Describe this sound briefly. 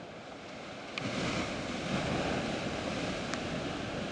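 Ocean surf breaking against a rocky shore below, a steady wash with two bigger waves crashing.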